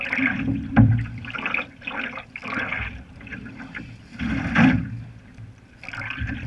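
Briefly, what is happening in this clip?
Canoe paddle strokes in lake water: a single-bladed paddle dipping and pulling.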